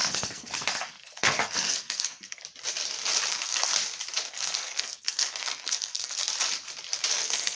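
Packaging crinkling and rustling as the parts of a toy helicopter kit are rummaged through, with sharper crackles now and then.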